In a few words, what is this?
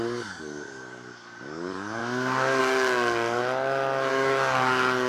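snowmobile engine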